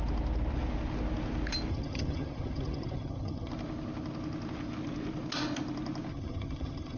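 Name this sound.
drone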